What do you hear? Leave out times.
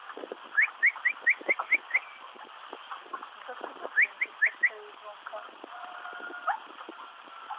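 A bird calling.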